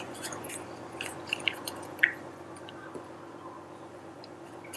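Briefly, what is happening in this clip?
Soft, wet squishing and small clicks of coffee-soaked ladyfingers being dipped, broken and pressed into a steel baking dish, over a faint steady hum.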